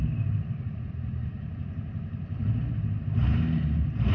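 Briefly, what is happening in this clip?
7.3-litre PowerStroke V8 turbodiesel in a Ford E-350 van, with a Holset HX50 turbo and dual 5-inch exhaust, revved in a string of quick blips.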